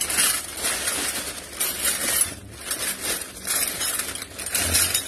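Stainless steel kitchen utensils (whisks, ladles, spoons, forks) clinking and clattering against each other as hands rummage through a bagful of them, with the thin plastic bag crinkling throughout.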